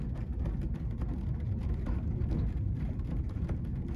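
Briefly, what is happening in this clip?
2 ft gauge narrow-gauge train running along the track, heard on board: a steady low rumble with rapid rattling and clicking from the wheels and coaches.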